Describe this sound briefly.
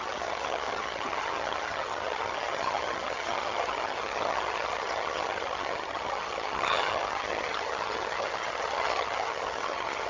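Shallow river running steadily over riffles: an even rush of flowing water.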